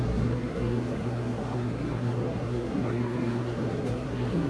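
Steady low mechanical hum of the dining room's machinery, with a few faint clinks of forks and knives on plates.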